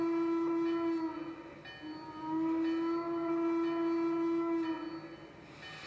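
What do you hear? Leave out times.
Large-scale model steam locomotive's onboard sound system: two long steam whistle blasts on one steady pitch, a stretch of steam hiss.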